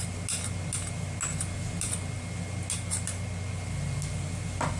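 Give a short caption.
A metal spoon clinking and scraping against bowls as olive oil is scraped from a small bowl into a larger one.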